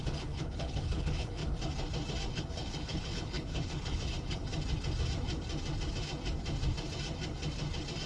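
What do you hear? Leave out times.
1981 Jeep CJ-7's engine running steadily just after its first start in months.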